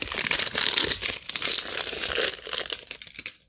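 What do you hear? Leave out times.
Pinnacle baseball card pack wrapper being torn open by hand and crinkling, first in short bursts.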